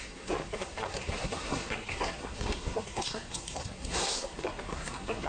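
Wet chewing, sucking and lip-smacking of someone eating sauced seafood, including octopus tentacles, with many irregular small clicks and squelches.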